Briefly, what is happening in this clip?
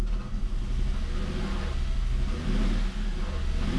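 1987 Audi 5000 CS Quattro's inline five-cylinder engine running just after a cold start.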